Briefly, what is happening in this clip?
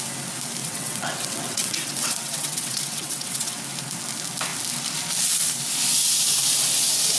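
Thick Kobe beef sirloin steak sizzling on a hot teppanyaki steel griddle, a steady hiss full of small crackling pops.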